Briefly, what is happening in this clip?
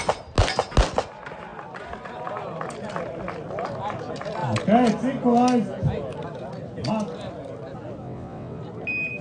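A short shot-timer beep.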